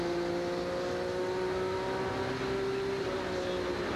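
Oldsmobile Busch Grand National stock car's V6 racing engine, heard from the in-car camera, holding a steady high note at speed with a slight rise in pitch.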